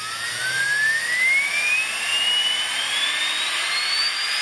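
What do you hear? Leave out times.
A 48 V DC universal motor run through a variac, spinning up and back down.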